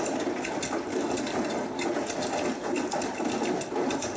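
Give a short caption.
Beko WMB81445L front-loading washing machine in the main wash of a 60 °C cotton cycle with extra water: the drum turns the load, with water and laundry splashing over the steady running of the drive motor.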